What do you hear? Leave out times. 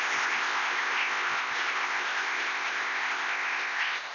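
Audience applauding in a hall, swelling in quickly and holding steady.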